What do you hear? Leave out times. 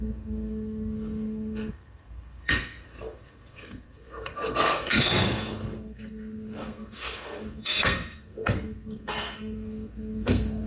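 Scattered metal clinks and knocks as clutch parts are handled and fitted onto a Mondial Drift 250 motorcycle engine's clutch hub.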